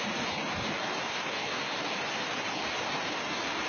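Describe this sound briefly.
Steady rushing of a shallow, fast-flowing stream.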